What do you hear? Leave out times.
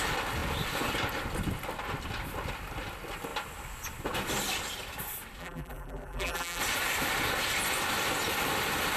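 Hino dump truck's diesel engine running as the hydraulic hoist raises the tipper bed, with a load of blasted macadam stone sliding and tumbling out of the back in a continuous rough rumble.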